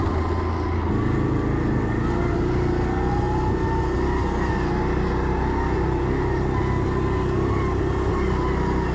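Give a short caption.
ATV engine running steadily while riding along a trail, its pitch rising and falling a little with the throttle.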